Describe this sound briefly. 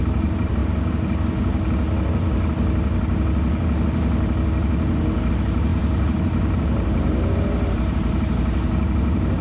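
Off-road vehicle engine idling steadily close by.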